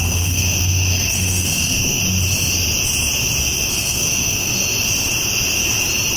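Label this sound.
insects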